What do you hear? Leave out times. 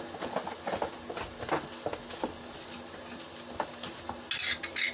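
Dishes and cutlery clinking and clattering as they are handled.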